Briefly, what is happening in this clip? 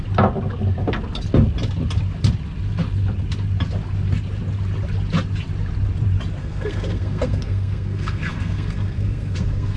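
Boat engine running steadily with a low drone, with frequent short knocks and clicks over it.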